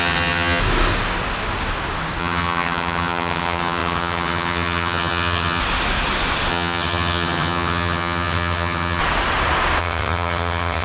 cologne, am weltstadthaus, nord süd fahrt einfahrt
einfahrt zur nord - süd fahrt, nachmittags
verkehrsintervall das resonieren der tunnelstrecke
soundmap nrw: social ambiences - topograühic field recordings